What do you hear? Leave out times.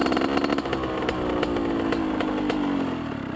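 Honda CR85 big-wheel's two-stroke 85cc engine being kick-started: two brief bursts.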